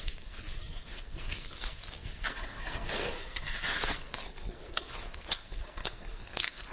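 Close-up eating sounds: a crisp-crusted flatbread torn apart by hand, bitten and chewed, heard as several crackly bursts, the loudest in the middle and near the end.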